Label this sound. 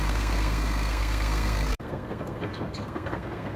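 excavator engine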